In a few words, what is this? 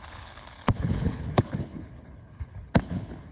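fireworks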